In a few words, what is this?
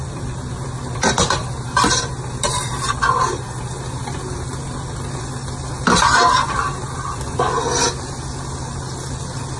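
spatula and pan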